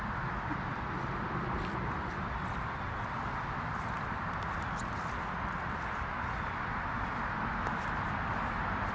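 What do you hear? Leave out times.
A golf club striking a ball from the tee.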